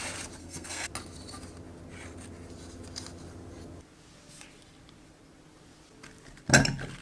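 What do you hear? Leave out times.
A small food processor's motor spins up with a rising whine that levels off, mixing biscuit crumbs with melted butter.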